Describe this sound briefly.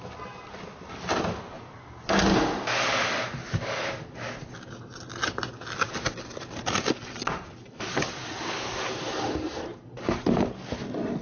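Cardboard boxes being handled and opened: several sharp knocks and scrapes of cardboard, with bursts of tearing and crinkling as tissue paper is pulled back from a pair of sneakers.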